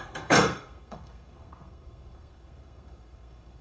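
A metal spoon and glassware clattering twice in quick succession, then one fainter knock about a second in.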